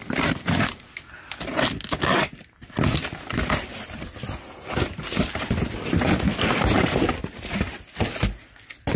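A taped cardboard carton being opened by hand: packing tape and cardboard flaps tearing and scraping in a string of short, irregular rips and crinkles, then small boxes shifting inside.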